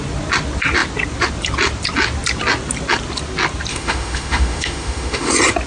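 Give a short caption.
Close-up crunchy chewing of raw cucumber, tomato, onion and cheese salad: many crisp crunches and wet mouth sounds.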